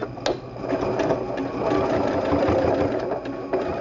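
Janome sewing machine stitching a fabric loop down onto an apron. A couple of clicks come first, then the machine runs steadily from about a second in, dipping briefly near the end.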